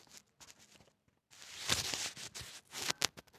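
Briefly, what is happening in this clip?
Handling noise of a phone being moved and repositioned while it records.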